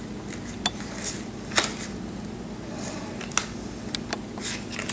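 Baseball cards being slid and flicked against one another as a stack is leafed through by hand: a string of short, irregular rustles and clicks, the sharpest a little under one and a half seconds in.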